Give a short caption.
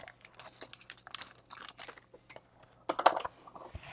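A foil trading-card pack being torn open and the cards handled and flicked through.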